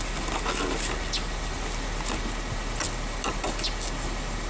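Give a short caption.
A Belgian Malinois biting at a plastic snow shovel blade while it is pushed across snow, making an irregular series of short scrapes and knocks.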